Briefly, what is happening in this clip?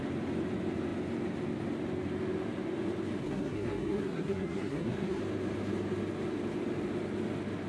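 Engine of a home-built jet boat running steadily under way on a test run, with small shifts in pitch, over the rush of water.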